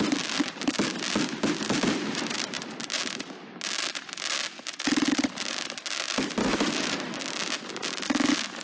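Fireworks going off: a dense run of crackling pops and bangs, thinning briefly around the middle, with two louder bursts about five and eight seconds in.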